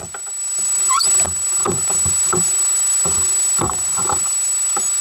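Scattered light knocks and taps from gear being handled in a plastic fishing kayak, about ten of them spread over a few seconds. There is a short rising squeak about a second in.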